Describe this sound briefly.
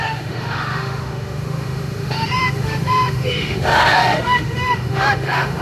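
Several motorcycle engines running steadily at low riding speed.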